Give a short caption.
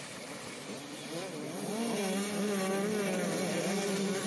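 A pack of 65cc two-stroke motocross bikes racing past, many engines revving together with their pitch rising and falling as the riders shift.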